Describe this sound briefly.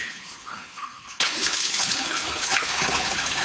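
A belt-driven washing pump with an electric motor.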